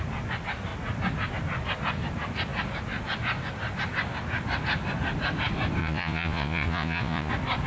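Steam locomotive working a train, its exhaust beats coming evenly at about five a second over a low rumble and growing louder toward the middle.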